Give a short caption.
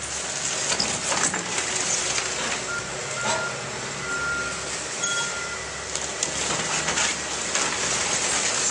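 Excavator breaking up and shifting the wreckage of a wood-framed garage.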